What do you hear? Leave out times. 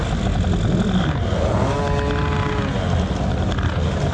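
Motorcycle and scooter engines running in slow traffic, a steady low drone.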